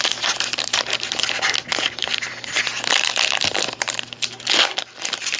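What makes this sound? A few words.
pack wrapper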